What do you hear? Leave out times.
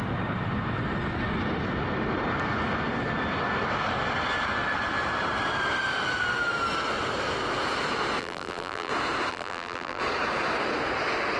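Jet engine noise from a Boeing 747 freighter on the runway.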